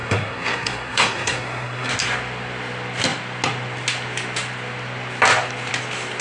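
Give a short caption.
About a dozen small sharp clicks and taps at an irregular pace.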